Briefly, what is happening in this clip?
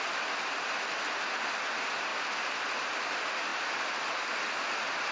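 Heavy rain falling steadily outside, a constant even hiss with no let-up.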